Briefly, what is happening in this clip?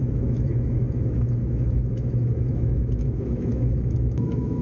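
Turboprop airliner's engines and propellers at takeoff and climb power, heard inside the cabin: a loud, steady drone with a strong low hum.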